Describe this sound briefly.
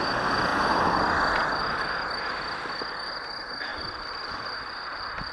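Riding sound picked up by a bicycle-mounted action camera on an asphalt road: wind rushing over the microphone and tyre noise, with a steady high-pitched whine throughout.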